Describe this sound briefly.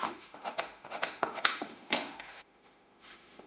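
Workbench handling noise: a run of clicks, taps and scrapes as wooden handle scales, a steel caliper and the tape-wrapped cleaver are moved and laid on the wooden bench top.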